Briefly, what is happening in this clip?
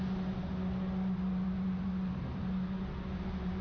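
Electric ventilation fans of a hay-drying system running: a steady, loud hum over a constant rush of moving air.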